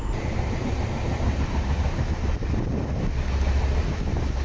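Passenger train running along the track: a loud, steady rumble of the moving coach.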